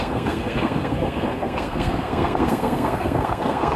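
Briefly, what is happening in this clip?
Streamliner trolley train running along the track, heard through an open window: a steady rumble of wheels on rail with a few sharp clicks over rail joints.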